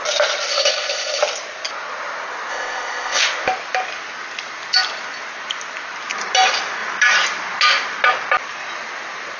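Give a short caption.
Kitchen work.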